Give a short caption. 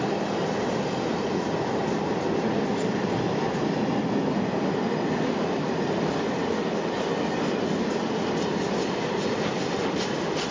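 Covered car-carrier wagons of a freight train rolling past: a steady rumble of steel wheels on rail, with a running clickety-clack of wheelsets crossing rail joints.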